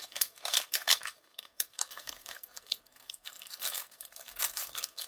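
Metallised anti-static shielding bag crinkling and crackling in the hands as it is opened, with a rapid, irregular run of sharp crackles that thins out in the middle and picks up again near the end.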